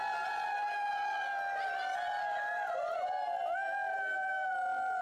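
Voices singing long, high held notes together, one note about three seconds long, then a short slide into a second long note that drops away at the end.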